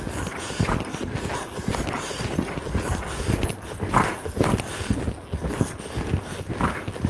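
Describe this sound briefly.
Hoofbeats of a horse loping on sand footing: a continuous run of dull thuds in a steady gait rhythm.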